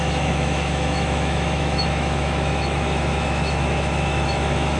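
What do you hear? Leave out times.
CTI-Cryogenics 9600 helium compressor running: a steady mechanical hum with several held tones.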